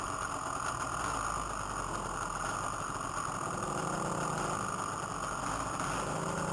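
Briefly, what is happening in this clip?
Motorcycles riding at speed, with heavy wind and road rush on the microphone.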